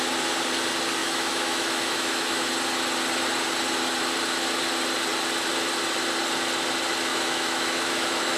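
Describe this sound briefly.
Milling machine running steadily.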